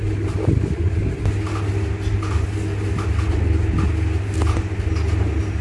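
Steady low hum of a running motor, with a couple of sharp clicks and faint short high chirps repeating about every three-quarters of a second from about one and a half seconds in.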